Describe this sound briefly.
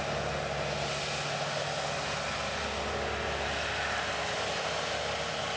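Bobcat S250 skid steer's turbocharged diesel engine running steadily while the machine drives about.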